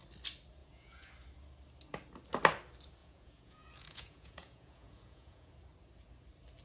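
Small clicks and taps from handling a steel wristwatch, a small screwdriver and a blister-packed button-cell battery on a desk. A sharper clack comes a little under two and a half seconds in and a brief scratchy rustle about three and a half seconds in.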